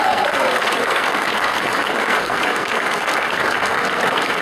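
Audience applauding steadily, a dense continuous patter of many hands clapping.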